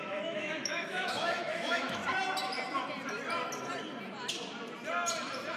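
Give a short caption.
Basketball game in a large gym: the ball bouncing on the hardwood court, sneakers squeaking, and players and spectators calling out, echoing in the hall.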